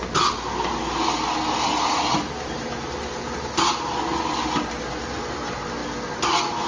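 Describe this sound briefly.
Three bursts of liquid nitrogen hissing from cryogenic valves into a stand mixer's steel bowl, each starting sharply.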